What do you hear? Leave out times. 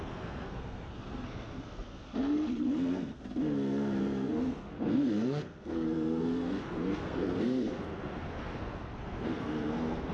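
A vehicle engine revving up and down again and again over a steady rushing of wind and ride noise, with bursts of higher revs at several points.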